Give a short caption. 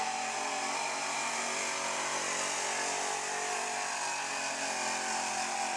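Gasoline engine of a late-1970s Ford F-series pickup running hard under load as it drags a weight-transfer pulling sled across dirt.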